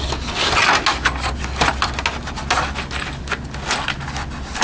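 Cardboard board-game box and its plastic tray being handled: a string of knocks, scrapes and rustles, loudest about half a second in and again near the end.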